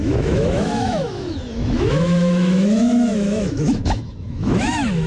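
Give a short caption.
Racing quadcopter's four Emax 2306 2400KV brushless motors whining, the pitch sweeping up and down quickly with the throttle.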